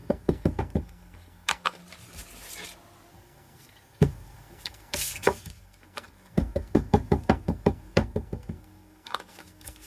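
A stamp tapped against an ink pad on a tabletop: quick runs of light knocks, about six a second, near the start and again past the middle, with a few single knocks between.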